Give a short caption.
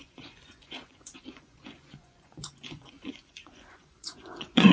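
Chewing and crunching of food, spicy chatpate and fried pakoda, with scattered small crackles and clicks of bites and cutlery.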